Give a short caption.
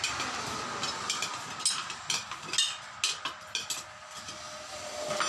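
Steel tyre levers clicking, knocking and scraping against a two-wheeler's wheel rim in irregular clusters as the tyre bead is pried off to get at the inner tube.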